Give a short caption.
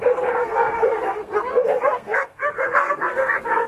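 A pack of stray dogs barking and yelping at once, many overlapping barks almost without pause.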